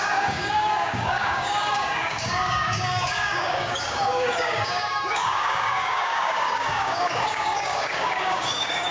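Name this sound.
basketball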